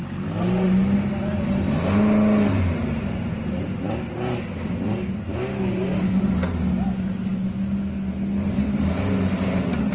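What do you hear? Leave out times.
Suzuki Jimny off-road 4x4 engine revving under load as it climbs a muddy slope.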